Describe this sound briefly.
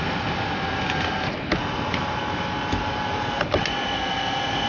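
Electric motor of a newly fitted power door mirror on a Suzuki SX4, whirring steadily in about four short runs.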